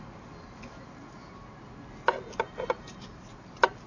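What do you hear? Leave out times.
A few light clicks and taps from hands working a paracord bracelet on a wrist.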